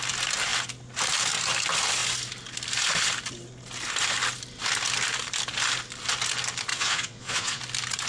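Parchment paper crinkling and Napa cabbage leaves rustling as hands spread them out and press them flat, in a run of short bursts.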